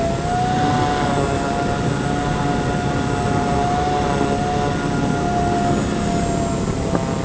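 Blade 130 X micro RC helicopter in flight: a steady high whine from its motor and rotors, wavering slightly in pitch, over a heavy low noise on the microphone.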